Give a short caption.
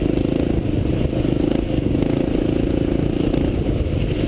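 Honda XR400's air-cooled single-cylinder four-stroke engine running as the dirt bike is ridden off-road, heard close up from the bike.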